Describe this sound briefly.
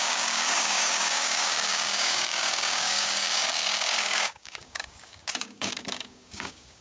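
Electric reciprocating saw cutting through lamb bone to separate the shank from the shoulder roast.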